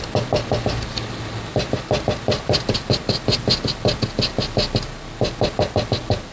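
Felt tip of a green marker dabbing quick short strokes on paper: faint rapid ticks, about four to five a second, in three runs with brief pauses between.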